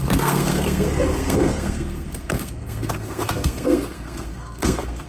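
Cardboard shipping box being slit open with a utility knife and its flaps pulled apart: scraping and rustling cardboard broken by several sharp clicks and knocks.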